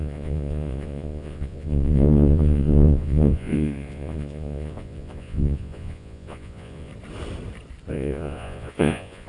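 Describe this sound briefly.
Wind buffeting a body-worn microphone in irregular low rumbling gusts, with footsteps on a gravel road underneath.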